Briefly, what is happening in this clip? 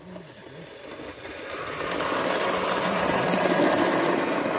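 A 5-inch gauge live steam locomotive hauling a rake of coaches past at close range.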